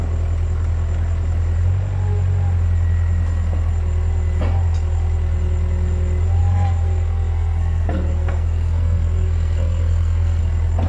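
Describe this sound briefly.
Caterpillar 305.5E2 mini excavator's diesel engine running steadily while it digs, with occasional short knocks and clunks from the working gear.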